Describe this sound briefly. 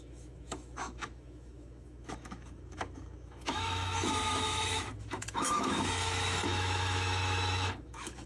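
Time card dropped into the slot of a Lathem 7000E time clock with a sharp click.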